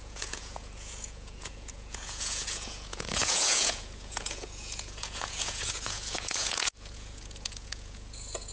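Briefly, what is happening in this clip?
Short, irregular bursts of rustling and crinkling from ingredient packaging being handled and torn.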